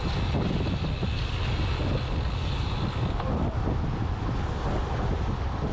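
Wind buffeting the microphone of a camera carried on a moving bicycle: a steady, loud, low rumble.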